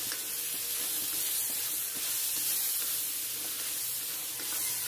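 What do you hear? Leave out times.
Shrimp sizzling in oil in a frying pan, with a utensil scraping and clicking against the pan as they are stirred.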